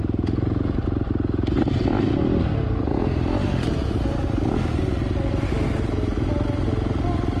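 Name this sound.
motorcycle engine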